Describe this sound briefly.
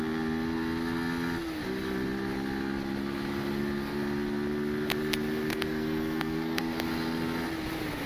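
Brixton Rayburn 125 motorcycle's single-cylinder engine pulling away and accelerating through the gears. Its pitch climbs and drops back at each shift.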